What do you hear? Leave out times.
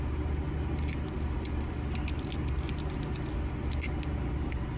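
Scattered faint metallic clicks and ticks as a precision screwdriver turns the small screws in a Buck Spitfire's aluminium handle, over a steady low hum.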